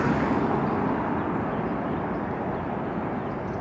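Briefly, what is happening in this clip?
Steady outdoor background hum of distant traffic.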